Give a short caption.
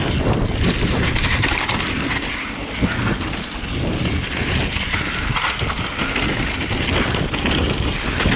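Wind rushing over the microphone while a Vitus Sommet full-suspension mountain bike rides fast down a rough trail, its tyres and frame rattling and knocking over the bumps.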